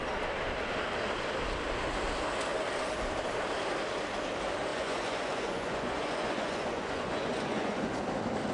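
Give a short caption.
New York City subway train running on track at a steady level, a continuous noise of wheels on rail with no pauses or stops.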